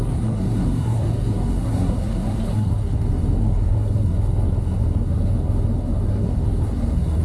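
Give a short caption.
Motorcycle engine running steadily as the bike rides along at road speed.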